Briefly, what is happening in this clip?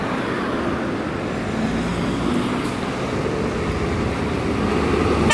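Road traffic passing, with a low engine rumble.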